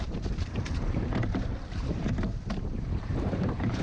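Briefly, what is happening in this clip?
Rowing shell under way: heavy wind noise on the microphone, with repeated knocks of oars in their oarlocks and splashes of the blades in the water.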